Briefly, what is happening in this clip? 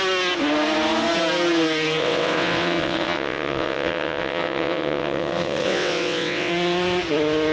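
Several road-racing motorcycle engines running hard past the corner. Their notes overlap, rise as they accelerate and drop in sudden steps at gear changes.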